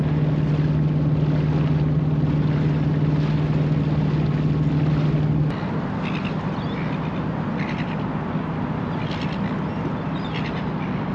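A boat's engine running with a steady low hum, which cuts off suddenly about five and a half seconds in. After that there is background noise with a few short bird calls.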